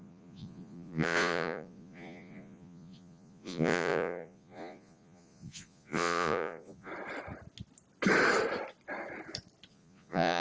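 A man breathing hard through goblet squats: five forceful exhales about two seconds apart, one per rep, each followed by a shorter, quieter inhale.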